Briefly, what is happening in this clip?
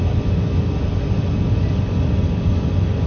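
Steady cabin noise inside an airliner in flight: a deep, even drone of engines and airflow with a few faint steady hums above it.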